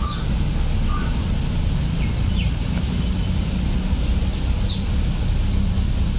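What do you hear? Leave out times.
Short bird calls scattered over a steady low background rumble.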